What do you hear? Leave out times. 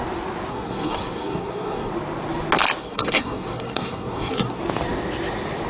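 A few scattered handling clicks and knocks.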